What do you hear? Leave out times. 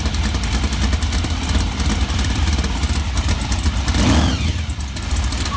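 Grave Digger monster truck's supercharged big-block V8 being started: two long whirring cranking spells.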